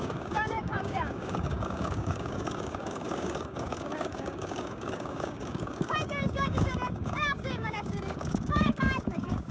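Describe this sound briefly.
Wooden billycart rolling fast down a wet asphalt street: a loud rumble of its wheels on the road mixed with wind buffeting the phone's microphone.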